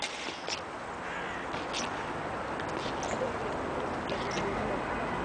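Boots of a ceremonial guard striking wet stone paving in a slow goose-step march: single sharp strikes about a second apart, the loudest a third of half a second in, over a steady outdoor hiss.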